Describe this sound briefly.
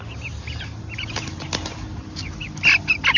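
Hens being chased toward their coop: a few short calls.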